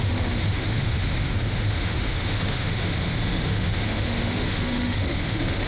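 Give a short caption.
Heavy rain pelting a car's windshield and roof, heard inside the cabin over the steady low rumble of the car driving on a wet road.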